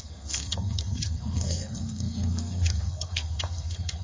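Children eating rice and meat by hand from a banana leaf: irregular clicks of chewing and lip smacking close to the microphone, over a low steady hum.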